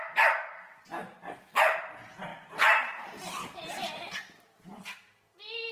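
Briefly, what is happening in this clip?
A dog barking repeatedly.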